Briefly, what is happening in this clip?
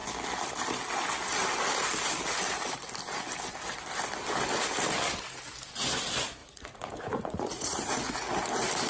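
Crumpled paper stuffing crinkling and rustling as it is pulled out of a new leather handbag, in uneven swells of handling noise.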